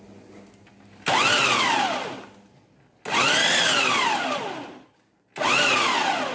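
Electric vegetable chopper run in three short pulses, chopping cooked minced mutton finer. Each pulse the motor whirs up quickly, then winds down in pitch after it is released.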